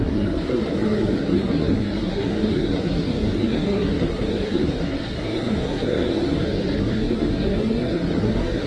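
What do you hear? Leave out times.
Steady rushing of floodwater pouring through the dam's open spillway gates, with wind buffeting the action camera's microphone.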